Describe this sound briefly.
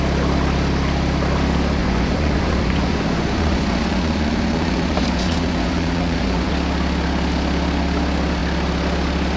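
Outboard motor of a small fibreglass cruiser puttering away steadily, running smoothly.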